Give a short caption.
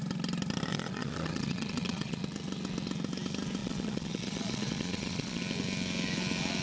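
Engine of a large-scale Gee Bee racer RC model plane running steadily with the propeller turning, held on the ground.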